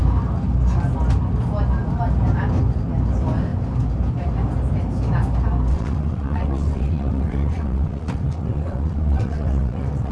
Loschwitz, Dresden, Deutschland - ropeway, Standseilbahn
ropeway ride from Dresden Loschwitz to Weisser Hirsch
(Sony PCM D50)